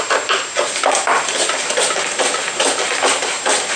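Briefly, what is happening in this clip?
Hand screwdriver backing a screw out of a scooter's plastic handlebar cover: irregular small clicks and short scrapes of the tool and screw against the plastic.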